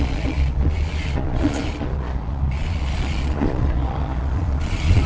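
A mountain bike ridden fast along a paved path: a steady low wind rumble on the microphone mixed with tyre noise.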